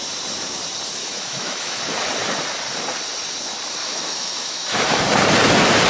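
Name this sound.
ocean waves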